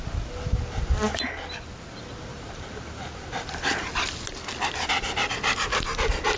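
Doberman panting quickly, the panting starting up about halfway through and carrying on, with a few sharp clicks in between.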